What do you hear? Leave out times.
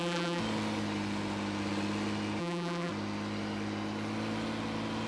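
M113 armoured personnel carrier's engine running under way.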